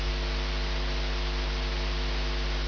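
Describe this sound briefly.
Steady electrical mains hum, a low buzz with a ladder of higher tones above it, over a light even hiss.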